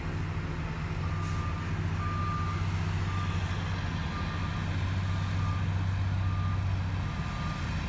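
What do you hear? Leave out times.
Heavy diesel machinery running steadily: a cold milling machine and its support trucks at work on the asphalt.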